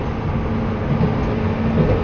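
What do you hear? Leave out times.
Kintetsu limited express train running, heard from inside the carriage: a steady rumble and hum.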